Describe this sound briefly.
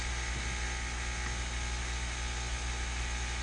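Steady electrical mains hum with a stack of overtones, with a few faint clicks.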